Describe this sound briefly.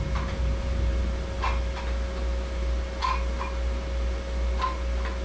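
Dumbbell clicking with each rep of hammer curls.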